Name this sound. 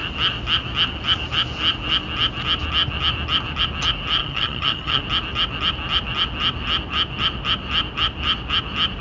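frog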